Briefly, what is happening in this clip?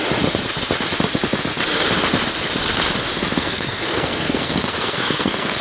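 Touring skis running down a snow track.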